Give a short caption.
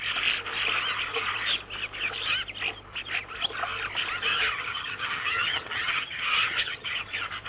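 A flock of bramblings chattering and calling continuously at a feeder, many birds at once in a dense, unbroken twitter.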